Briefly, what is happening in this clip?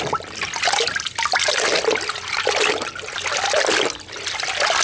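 Something being soaked in water.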